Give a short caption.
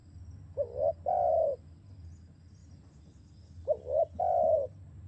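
Spotted dove cooing.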